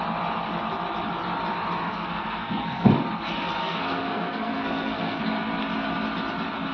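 A steady electrical hum, with one short thump about two and a half seconds in.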